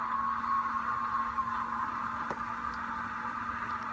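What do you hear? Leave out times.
Arena audience applauding, heard thin and narrow-band through a computer's speaker.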